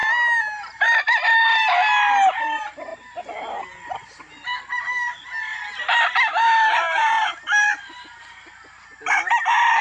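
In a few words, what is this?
rooster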